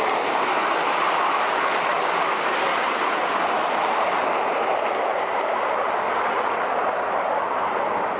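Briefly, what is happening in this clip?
Panavia Tornado's twin RB199 turbofan jet engines growing louder as the jet approaches.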